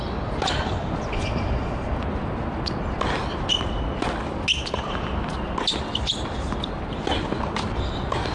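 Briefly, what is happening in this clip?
Tennis balls struck by rackets and bouncing on a hard court during rallies.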